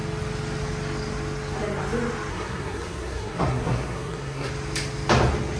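Wooden ladder knocking as it is shifted against the wall and climbed: two dull knocks a little under three and a half seconds in and a louder one about five seconds in, over a steady low hum.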